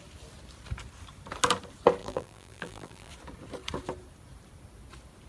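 Thick green bamboo poles being laid down on leaf-strewn ground: two loud knocks with a short ringing about two seconds in, followed by several lighter knocks up to about four seconds in as the poles settle against each other.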